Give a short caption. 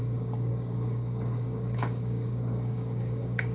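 An egg tapped against the rim of a small nonstick frying pan as it is cracked.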